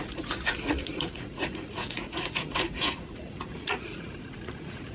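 Plastic knife and fork cutting a barbecued pork chop on a wooden cutting board: a run of light clicks and small scrapes, with one sharper click about four seconds in as the knife is set down on the board.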